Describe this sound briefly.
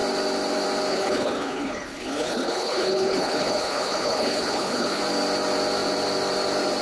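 Electric pressure washer's motor and pump running steadily while spraying down the air conditioner's coil and fan.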